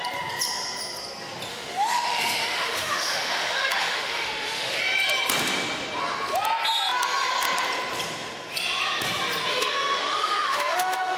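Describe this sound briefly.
Volleyball rallies in a gymnasium: the ball struck again and again and hitting the court in sharp, echoing smacks, over the shouts and talk of players and spectators.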